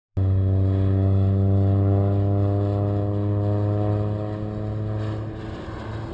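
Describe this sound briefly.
Crop-dusting airplane's engine and propeller flying low overhead.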